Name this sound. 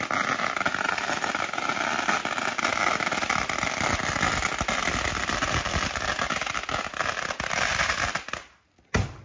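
firecracker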